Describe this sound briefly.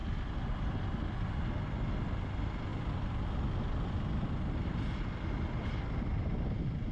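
Hero Xpulse 200 4V motorcycle on the move: its single-cylinder engine running steadily under a heavy rush of wind on the microphone.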